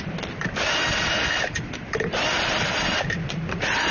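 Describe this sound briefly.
Cordless drill-driver spinning out the CVT cover bolts of a Honda Scoopy in about a dozen short whining bursts.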